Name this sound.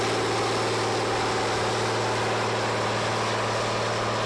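tractor engine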